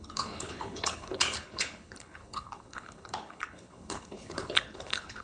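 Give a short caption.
Close-up wet mouth sounds of children eating Magnum chocolate-coated ice cream bars: licking, sucking and lip smacks, with many short irregular smacks.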